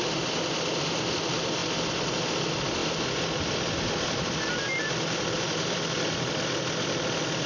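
An engine running steadily: a constant low hum under an even rush of noise, with no change in speed.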